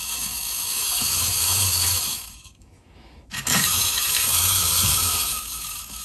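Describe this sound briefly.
Clockwork spring motor of a 1950s Alps "Mr. Robot The Mechanical Brain" tin wind-up robot, whirring as it walks.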